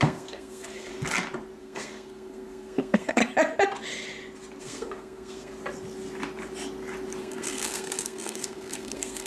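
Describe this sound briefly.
Handling noises of a fabric baby book on a wooden floor.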